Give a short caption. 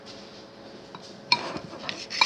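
A utensil clinking and scraping against a mixing bowl as slime is scraped off it: a run of sharp clinks with a short ring.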